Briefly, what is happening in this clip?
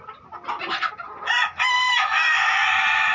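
A flock of Sonali and desi chickens in a shed: roosters crow several times.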